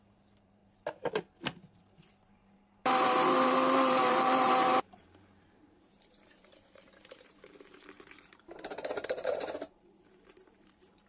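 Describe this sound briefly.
Electric mixer-grinder blending carrot slices with sugar, running in two bursts.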